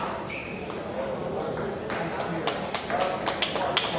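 Table tennis ball clicking sharply off paddles, table and floor at the end of a rally, the clicks sparse at first and then coming quickly one after another in the second half. A murmur of spectators' voices runs underneath in a large hall.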